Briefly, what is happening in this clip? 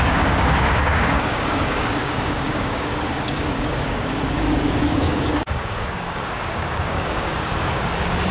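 Steady rush of road traffic, with tyre and engine noise swelling and easing.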